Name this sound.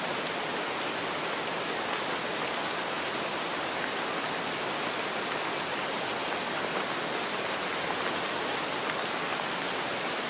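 rain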